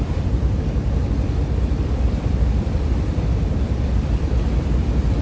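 Steady low rumble aboard a moving river tour boat: the boat's engine drone mixed with wind buffeting the microphone.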